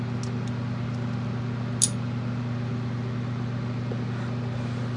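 Electric fan running with a steady hum. Small metal clicks come from a pick working at a ratchet head, the loudest a single sharp click about two seconds in.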